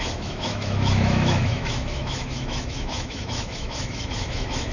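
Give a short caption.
Small hand saw cutting through a wisteria bonsai trunk: repeated back-and-forth rasping strokes of the teeth in the wood.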